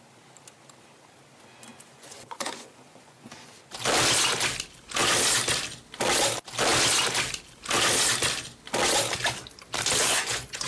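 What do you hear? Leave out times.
Slime being pulled up through a wire cooling rack and worked by hand, crackling and popping as trapped air bursts out.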